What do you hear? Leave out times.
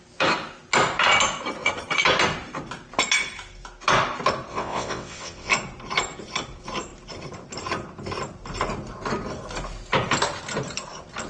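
Steel hand tools and ball joint press parts clinking, knocking and scraping in irregular clicks, as a new ball joint is worked straight in a steering knuckle and the press is fitted around it.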